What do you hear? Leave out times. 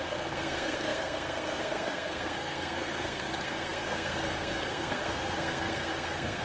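Vacuum excavation unit's engine running steadily while it drives the hydraulic boom that swings and lowers the suction nozzle.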